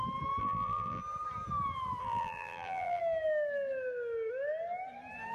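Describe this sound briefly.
Police siren wailing.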